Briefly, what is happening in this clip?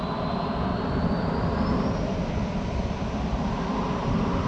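Jet engines of a taxiing SAS Boeing 737 airliner running, a deep rumble under a thin, steady whine.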